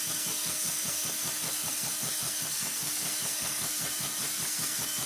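Electric drill turning the roller cam of a hand-built diesel unit-injector test rig (GM HV6 nozzle on a Yanmar 186F injection pump) at about 450 rpm. An even ticking of about seven or eight strokes a second from the cam and pump plunger sits over the drill motor's steady whine, with the injector pumping fuel at a low throttle setting.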